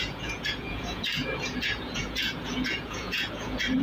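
Scissors snipping through doubled cloth, a faint run of short crisp snips about twice a second as the blades cut along a line.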